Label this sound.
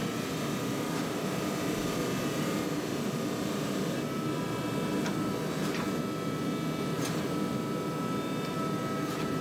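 power hammer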